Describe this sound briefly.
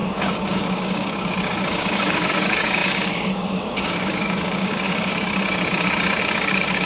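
A turning gouge is cutting into a holly bowl blank spinning on a lathe, giving a steady cutting hiss over the hum of the lathe motor.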